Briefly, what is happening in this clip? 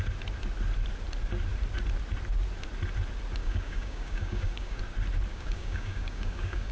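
Low, uneven rumble of wind and handling noise on a camera carried by a running man, pulsing with his strides.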